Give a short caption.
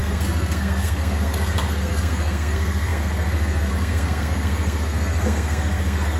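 Loud, steady low drone of a running machine, with no change in pitch or level.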